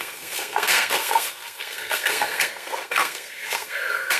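Items being rummaged out of a gift bag and handled: rustling and crinkling packaging with a string of sharp clicks and knocks.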